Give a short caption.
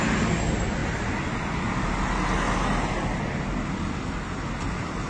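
Road traffic.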